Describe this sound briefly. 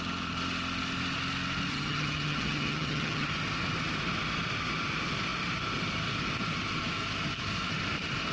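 Motorcycle engine running under way with a steady rush of wind and road noise. The engine note dips and rises a few times as the bike slows through the bends.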